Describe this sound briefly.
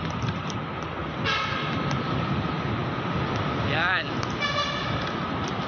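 Road traffic running past, with a steady rushing noise.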